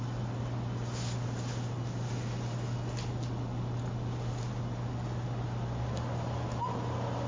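Steady low background hum, with a few faint clicks from a small Phillips #000 screwdriver working the tiny bottom-case screws of a white MacBook.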